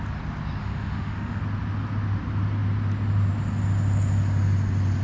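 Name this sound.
traffic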